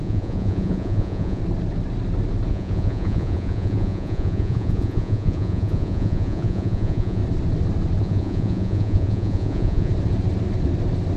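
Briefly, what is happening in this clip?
Albach Diamant 2000 drum chipper running steadily under load, chipping softwood logs, heard from inside the machine's cab as a loud, unbroken heavy engine drone with the grinding of wood being chipped.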